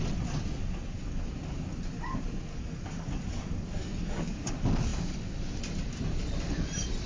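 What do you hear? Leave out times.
Vehicle rolling over a rough, unpaved dirt street, heard from inside the cabin: a steady low rumble with irregular rattles and knocks as it goes over the bumps.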